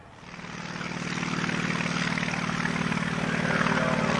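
CAC Wirraway's single radial piston engine and propeller running along the runway close by, a steady drone that swells in quickly from about half a second in and then holds.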